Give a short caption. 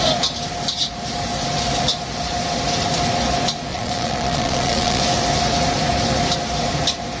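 Noisy kitchen range hood extractor fan running with a steady hum, over a spice paste of chili and candlenut frying in the pan, with a few light spatula clinks.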